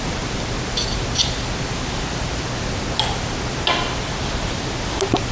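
A few faint ticks of fingers handling a needle and a foil-capped glass test tube, then two sharper clicks close together near the end.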